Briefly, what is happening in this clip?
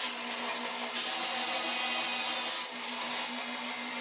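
Metal-cutting bandsaw running with its blade cutting a thin metal sheet fed by hand.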